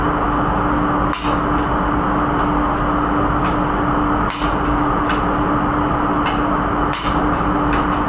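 Ratchet wrench clicking in short, irregular strokes while tightening a fuel pump assembly, over a steady low machinery hum.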